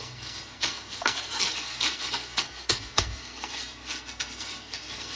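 Thin plastic bag full of cut squash pieces crinkling and rustling as it is handled and twisted shut, in scattered crackles, with a soft thump a little past halfway.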